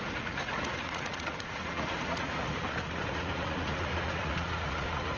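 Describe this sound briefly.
Pezzolato PTH 1200/1000 drum wood chipper, driven from a Fendt tractor's PTO, running under load and chipping wood: a steady low hum under a dense, even hiss.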